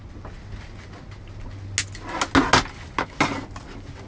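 Side cutters snipping the walkie-talkie's antenna wire off the circuit board, with a few sharp clicks and knocks from the cutters and the radio being handled, between about two and three and a half seconds in, the loudest near three seconds.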